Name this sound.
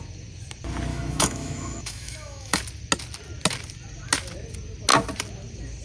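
chopping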